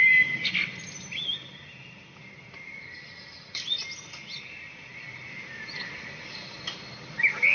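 Songbird singing outdoors in short whistled phrases with pauses between: one group of phrases near the start, another about halfway through, and another near the end.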